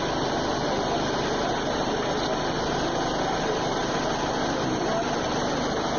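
2008 Toyota Camry's 16-valve four-cylinder engine idling steadily under the open hood.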